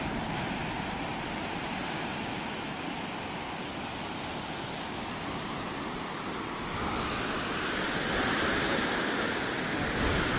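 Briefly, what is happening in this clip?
Ocean surf washing onto a sandy beach, with wind buffeting the microphone.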